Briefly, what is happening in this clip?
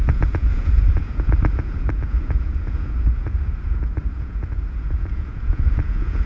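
Skis sliding and scraping over hard, tracked piste snow, a hiss that swells and fades with each turn, under a steady rumble of wind on the microphone. Sharp knocks come now and then as the skis ride over bumps.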